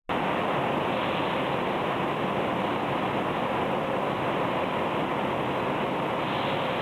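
Steady machinery noise of an IQF tunnel freezer line running on cooked rice, a constant even rush that starts abruptly about a third of half a second in.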